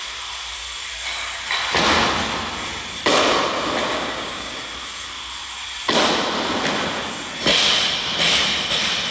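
Loaded barbell clanking as it is lifted overhead and lowered: four loud metallic clanks and a few lighter knocks, each ringing and echoing away.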